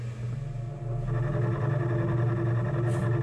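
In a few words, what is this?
milling machine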